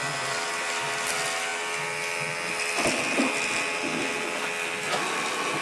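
Electric hair clippers running steadily as they shave hair off a scalp, the motor's sound shifting slightly about two and a half seconds in.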